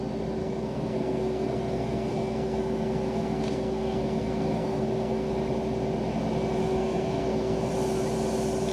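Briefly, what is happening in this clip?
Tow truck's engine and winch running steadily with a droning hum while the winch cable pulls a sunken pickup truck up the ramp.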